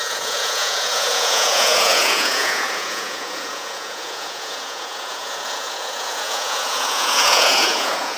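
Home-built wooden race carts (carruzzuni) rolling downhill on asphalt, giving a grinding rattle. Two carts pass, one about one and a half seconds in and a louder one about seven and a half seconds in, each rising and then falling away.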